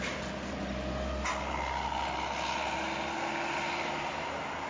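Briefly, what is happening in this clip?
Bus engines and traffic passing on a road.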